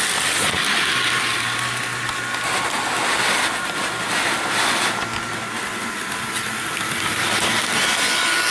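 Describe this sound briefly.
HO scale model train, a Bachmann Santa Fe EMD F7 locomotive pulling cars, running around a loop of track: a small electric motor whining, wheels rattling and clicking on the rails.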